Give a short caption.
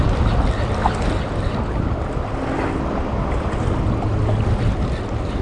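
Wind buffeting the microphone, over the wash of sea waves.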